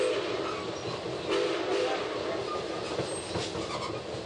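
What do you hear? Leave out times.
Passenger train running at speed behind steam locomotive NKP 765, heard from the car's vestibule: a steady rolling rumble of wheels and rail.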